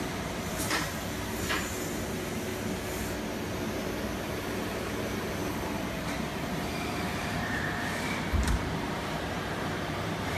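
Steady hum of workshop machinery with several faint steady tones. Two sharp clicks come about a second and one and a half seconds in, and a dull thump about eight and a half seconds in.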